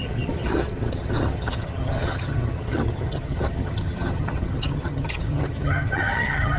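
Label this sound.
papad crunch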